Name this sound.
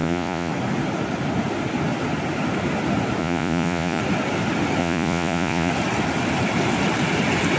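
surf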